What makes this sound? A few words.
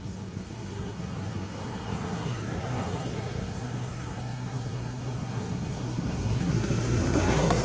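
vehicle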